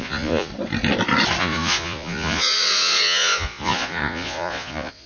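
A fattened pig squealing loudly in distress while trussed in a wire-and-bamboo carrying cage and handled. The squealing stops about five seconds in.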